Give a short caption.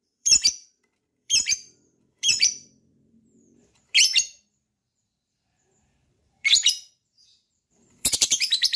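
Lovebird singing its long chattering 'ngekek'.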